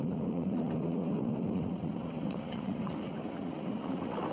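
Steady noise of wind buffeting the microphone over open sea, aboard a fishing boat.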